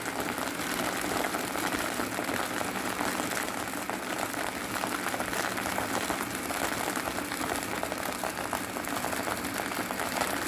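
Countertop blender running steadily at speed, blending a shake of milk, banana and oats.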